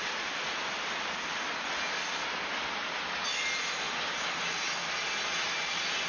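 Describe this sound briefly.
Freight train of railway tank cars rolling past at close range, the wheels running over the rails with a steady noise and now and then a faint high squeal.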